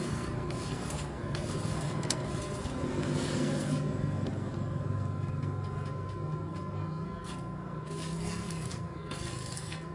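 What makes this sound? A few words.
rooster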